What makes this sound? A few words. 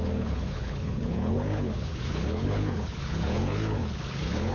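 UTV engine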